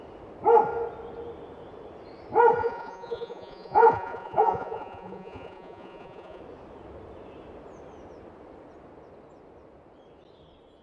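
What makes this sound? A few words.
dog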